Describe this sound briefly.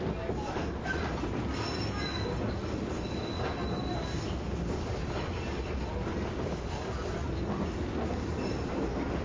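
Electric trolley car (streetcar) running along its track, heard from inside the car: a steady rumble and rattle of wheels and body.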